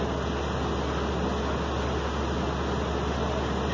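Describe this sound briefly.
A ferry boat's engine drones steadily under the rushing noise of its churning wake.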